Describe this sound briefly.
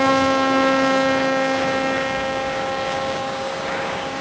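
Electric motor and propeller of a foam flying-wing RC plane droning overhead at a steady pitch.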